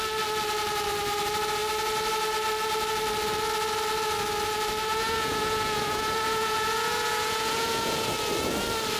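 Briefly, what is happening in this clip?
ZMR250 racing quadcopter's four 2300 kV brushless motors and propellers whining at a steady, slightly wavering pitch in flight, heard from the onboard camera, with rough wind noise underneath.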